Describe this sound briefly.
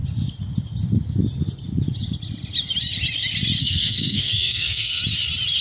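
A flock of ducks flushing into flight.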